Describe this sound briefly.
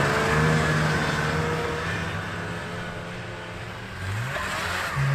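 Two vintage snowmobiles' two-stroke engines running at full throttle in a drag race, one of them a Yamaha Enticer said to be weak on one cylinder. The engine sound fades as the sleds pull away.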